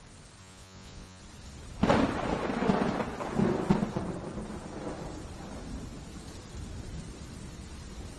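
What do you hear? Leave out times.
Steady heavy rain.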